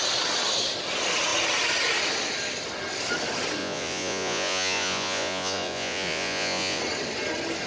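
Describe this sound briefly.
Freight train of flatcars loaded with steel plates rolling past close by: steady rumble of steel wheels on rail.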